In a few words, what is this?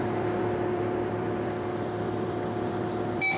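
medical laser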